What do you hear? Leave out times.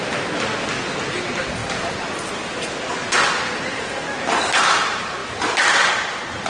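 Squash rally.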